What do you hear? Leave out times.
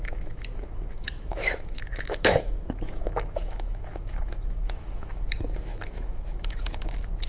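Biting into and chewing a jelly-covered strawberry, with a few louder bites spread through the chewing.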